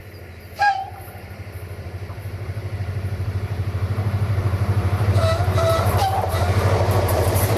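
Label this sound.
passenger train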